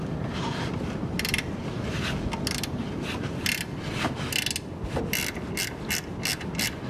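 Hand ratchet with a 13 mm socket turning a bolt, its pawl clicking in short runs on the back strokes. The runs come quicker near the end, about three a second.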